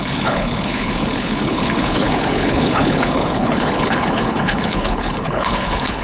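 Bicycle rolling along a rough, potholed asphalt lane: a steady low rumble of tyres on the road surface and wind on the bike-mounted camera's microphone, with a few light clicks and knocks.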